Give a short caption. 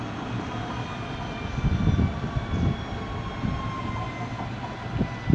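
Alstom Citadis X05 tram running away along its track, a faint whine from it slowly falling in pitch.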